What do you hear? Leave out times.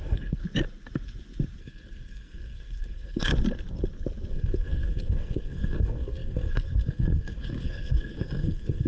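Water sloshing and gurgling against the microphone, with a dense run of irregular low knocks and a few sharper clicks.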